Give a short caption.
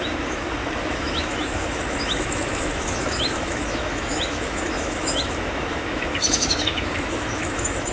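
Small mountain stream flowing steadily.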